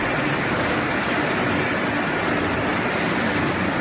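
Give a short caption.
A line of vertical ring-die pellet mills running together with their belt conveyor during pellet production. A steady, loud machine drone with a low hum and a thin high whine in it.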